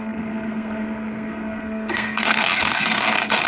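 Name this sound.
MIG welder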